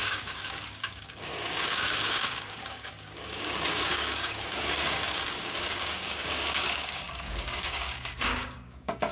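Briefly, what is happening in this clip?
Coarse dishwasher salt being poured from a container through a plastic funnel into a dishwasher's salt reservoir, a grainy rattling rush of granules that comes in uneven surges.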